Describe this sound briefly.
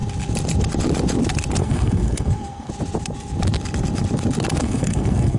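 Brass pipe fittings being handled and threaded together by hand: irregular metal clinks and taps with rubbing and handling noise, over a steady faint high hum.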